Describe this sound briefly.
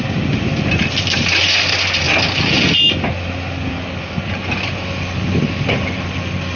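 Hydraulic excavator's diesel engine running steadily while its bucket dumps sand and gravel into a steel tipper truck body.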